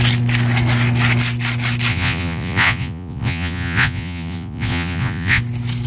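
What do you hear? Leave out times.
Emery cloth rubbed back and forth along a gas furnace flame sensor's metal rod: a fast, scratchy rubbing with a few sharper clicks, cleaning the rod.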